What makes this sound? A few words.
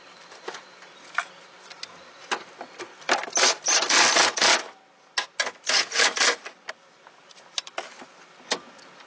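cordless ratchet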